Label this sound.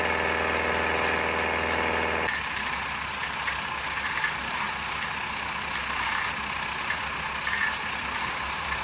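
light aircraft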